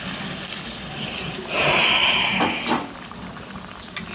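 Water poured from a steel bowl into a kadai of hot frying spice paste; the sizzling dies away, with a louder hiss about two seconds in and a few clicks of metal against the pan.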